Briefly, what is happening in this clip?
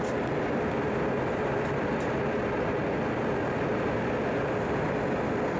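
Steady engine and airflow noise inside the cabin of an Airbus A320-200 airliner in flight, with a faint even hum.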